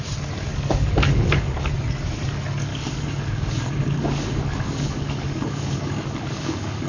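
Straw broom sweeping a tiled rooftop floor in repeated short strokes, over a steady low rumble.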